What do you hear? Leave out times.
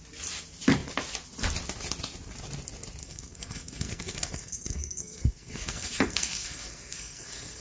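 Cat batting at and wrestling an orange feather wand toy on a mat: irregular rustling and scuffing of paws, body and feathers, with a few sharper thumps scattered through.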